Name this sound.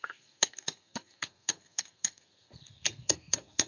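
mortar and pestle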